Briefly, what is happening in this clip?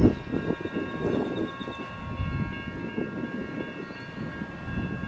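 Kansas City Southern freight train running by.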